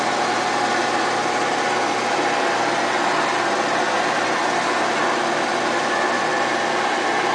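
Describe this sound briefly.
24-inch Kindt-Collins Master Model C disc sander running steadily, a constant machine hum and whine with a few steady tones and no change in speed.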